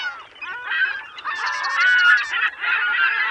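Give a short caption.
A flock of birds calling.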